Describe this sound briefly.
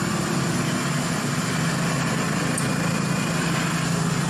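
A motor engine running steadily.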